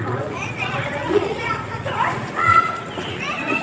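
Voices talking in the background, with children's voices among them; no animal or mechanical sound stands out.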